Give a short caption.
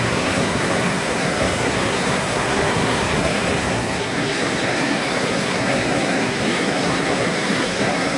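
Fast, silt-grey glacial river rushing over rocks: a steady, even rush of churning water.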